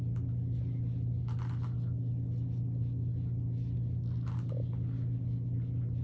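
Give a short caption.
A steady low hum, with faint scattered rustles and light ticks from a gloved hand working relaxer cream through hair with an applicator brush.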